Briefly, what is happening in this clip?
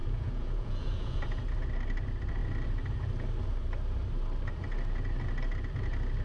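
A sport-fishing boat's engine running loud and steady, its sound sitting mostly very low with no pauses.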